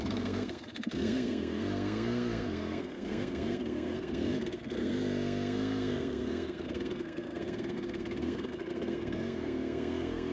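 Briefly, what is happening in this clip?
KTM 300 XC two-stroke dirt bike engine revving hard in first gear on a steep, loose climb.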